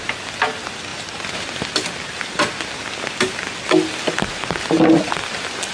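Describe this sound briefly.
Rain falling in an even hiss.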